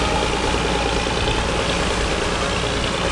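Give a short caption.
Small fishing boat's engine running with a steady low rumble under rushing water noise, growing slowly fainter as the boat pulls away.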